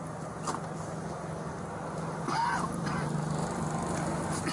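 Car engine idling steadily, with two short vocal sounds, a cough or a brief word, about two and a half seconds in and near the end.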